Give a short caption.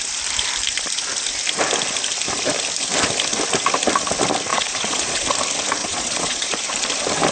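A small brook spilling over rocks in a thin waterfall, splashing and trickling steadily.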